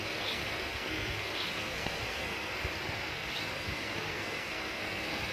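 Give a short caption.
Woodland ambience.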